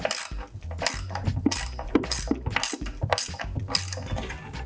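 Hand ratchet clicking in repeated strokes, roughly two a second, as it drives a screw into wood.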